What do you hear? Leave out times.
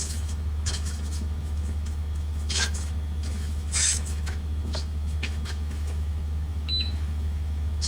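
Silicone spatula scraping and tapping in a nonstick frying pan, stirring melted butter and pumpkin spice in short irregular strokes.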